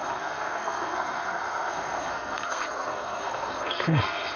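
Steady rush of flowing river water, with a constant thin high-pitched hiss above it.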